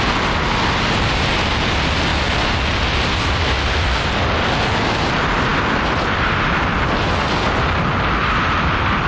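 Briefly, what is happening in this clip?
Freefall airflow rushing over the camera flyer's microphone at skydiving fall speed, giving loud, steady wind noise.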